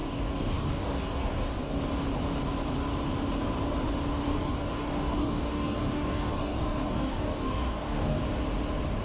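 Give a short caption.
2023 Honda CB500F's parallel-twin engine running at a steady pitch while riding, with a rushing noise of wind and road underneath.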